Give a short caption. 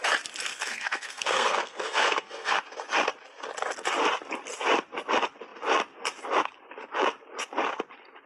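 Powder-coated block ice being bitten and chewed close to a lapel microphone.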